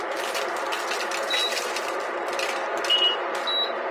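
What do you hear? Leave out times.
Salt and black pepper sprinkled by hand over raw hasselback sweet potatoes on a foil-lined baking sheet.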